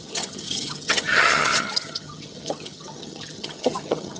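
Water dripping and splashing with scattered small knocks. About a second in comes one short, louder splash.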